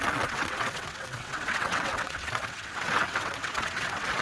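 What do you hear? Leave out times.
Riding noise from a Yamaha R15 V3 motorcycle's 155 cc single-cylinder engine under a steady rush of wind over a helmet-mounted microphone. The loudness surges and eases as the bike is ridden.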